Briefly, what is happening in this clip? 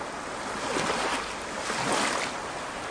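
Ocean waves washing onto a shore.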